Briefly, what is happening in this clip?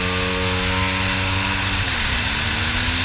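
Race-prepared Monkey-style minibike engine at full throttle on track, pitch climbing steadily as it accelerates, dropping sharply at gear changes and dipping briefly several times as it slows into corners, over a constant rush of wind.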